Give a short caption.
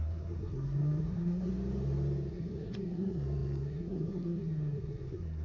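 Audi RS6 twin-turbo V10 in a VW Golf, heard from inside the cabin. It runs at low revs with a few rises and falls in pitch.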